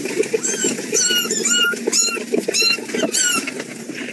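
A small animal giving a rapid string of short, high-pitched squeaks, about two a second, each bending in pitch, over a low scrabbling patter.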